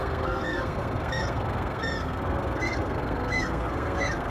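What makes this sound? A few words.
goose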